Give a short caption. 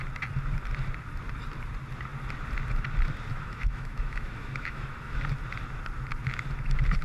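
Skis running over chopped-up, tracked snow: a steady hiss with scattered scrapes and knocks, over the low rumble of wind buffeting the GoPro camera.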